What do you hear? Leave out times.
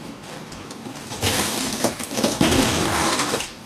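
Scissors cutting the packing tape along the top seam of a cardboard box: small clicks and scrapes.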